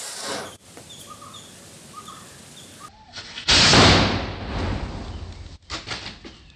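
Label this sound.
firecracker rocket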